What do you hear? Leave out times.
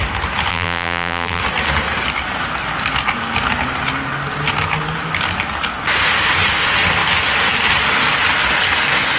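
HO scale model train rolling along Kato Unitrack: a steady hiss of wheels on the rails with fine, rapid clicking over the track joints.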